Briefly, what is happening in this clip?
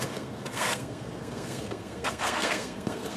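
Hand-handling noises from bare copper ground wire being pulled and worked into a clamp.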